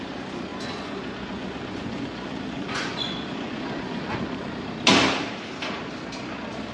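City street ambience with a steady hum of traffic, broken about five seconds in by one sudden loud noise that dies away within half a second.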